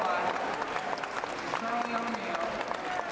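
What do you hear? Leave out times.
Audience applauding, many hands clapping, with voices faintly underneath.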